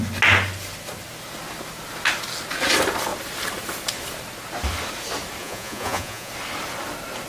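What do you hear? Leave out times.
Pool shot on a billiard table: the cue striking the cue ball and a sharp clack of ball on ball.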